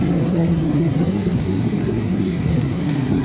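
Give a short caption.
Steady, loud rumble of a Boeing 737's jet engines and rushing air, heard inside the passenger cabin beside the wing during the approach to landing.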